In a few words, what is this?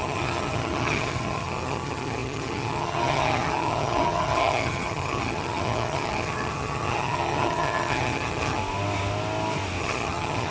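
vehicle engine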